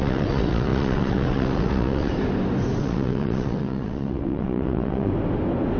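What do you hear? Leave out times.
New York City subway trains running past a station platform at speed: a steady, loud rumble with a low motor hum and repeated clicking of wheels over rail joints.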